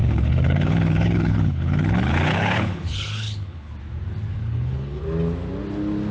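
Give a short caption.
Mercedes-Benz G-Class off-roader's engine revving up and down several times as it drives over rough ground.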